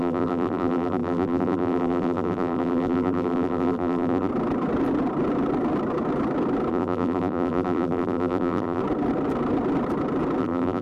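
John Deere 770 compact tractor's three-cylinder diesel engine running steadily, heard from inside its soft cab as the tractor drives along.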